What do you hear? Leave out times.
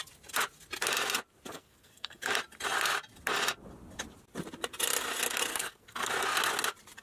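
Hammer striking a rusty pressed-steel Tonka toy truck part clamped in a bench vise.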